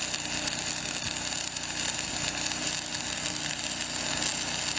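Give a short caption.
Flux-core wire-feed arc welding at about 21 volts.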